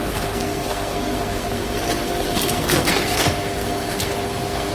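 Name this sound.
foil balloon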